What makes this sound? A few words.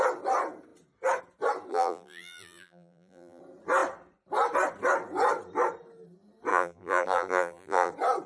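dog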